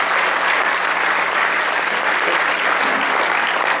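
Audience applauding, the clapping holding at a steady level.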